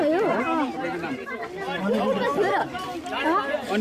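Several people talking over one another: crowd chatter.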